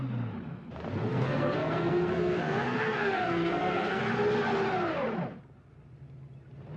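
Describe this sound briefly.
Car engine revving, its pitch wavering up and down, while the tyres skid as the car spins on ice.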